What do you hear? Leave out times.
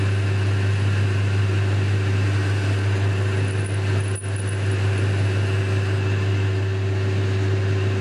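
Boxford metal lathe running steadily with a constant motor and drive hum.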